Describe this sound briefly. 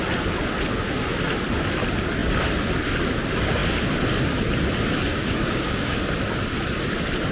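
Ocean surf rushing steadily, with wind buffeting the microphone.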